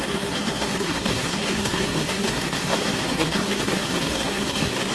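Steady low rumble and hiss from the stovetop steamer, with water heating in the pot beneath the tray.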